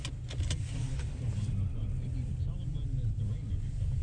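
Car cabin noise while driving: a steady low rumble of engine and road, with a few short clicks in the first second.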